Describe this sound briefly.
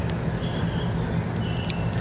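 Steady low mechanical hum, with faint scattered clicks of a cat lapping milk from a saucer.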